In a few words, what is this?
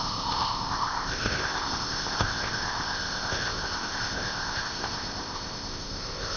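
surgical suction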